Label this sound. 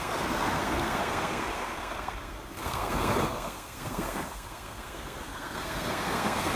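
sea waves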